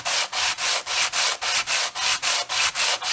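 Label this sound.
file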